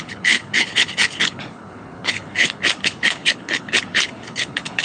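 A hand fish scaler scraping the scales off a striped bass in quick rasping strokes, about three or four a second, with a short pause about two seconds in.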